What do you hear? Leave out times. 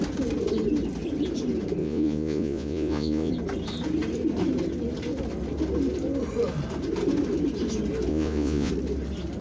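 Many domestic pigeons cooing at once in a steady, low, overlapping chorus, with faint scattered clicks.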